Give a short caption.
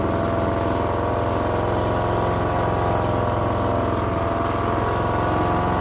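Husqvarna Rider 970 ride-on mower's engine running steadily as the mower drives over the lawn.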